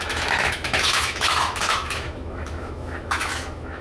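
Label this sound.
marble run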